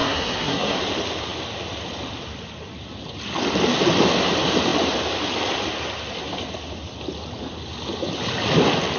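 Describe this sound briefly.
Rushing water ambience, a steady wash of noise that swells and ebbs, with four louder surges.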